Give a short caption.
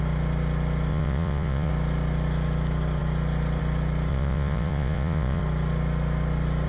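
Stick welding arc from a Hobart Stickmate welder burning a cellulose-coated rod: the harsh, steady crackle and hiss of a 6010-type digging arc over a steady low machine hum.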